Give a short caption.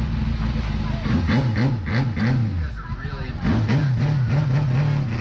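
Four-cylinder Mod 4 race car engine running while the car sits still, its revs rising and falling again and again as the throttle is blipped.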